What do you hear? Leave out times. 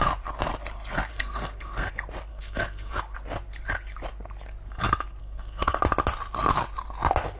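Ice cubes being bitten and chewed close to the microphone: repeated sharp crunches and chewing, in loud clusters with quieter chewing between.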